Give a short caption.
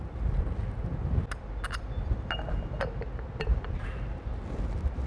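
Scattered light clicks and a brief metallic clink from hand work with a screwdriver and screws on a robot arm's plastic cover, over a steady low rumble.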